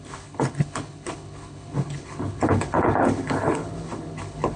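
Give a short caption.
Wooden spoon stirring a wet paste of ground poppy seeds and oil in a glass bowl, clicking and scraping against the glass in quick runs with short pauses between.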